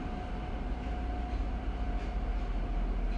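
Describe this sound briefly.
Tokyo Metro 02 series subway car (02-545) running at speed, heard from inside the car: a steady rumble of wheels on rail with a steady tone running through it.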